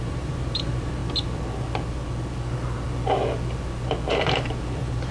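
A steady low hum, with a few faint clicks and soft scrapes of a metal multimeter probe tip being moved over the solder pads of a circuit board.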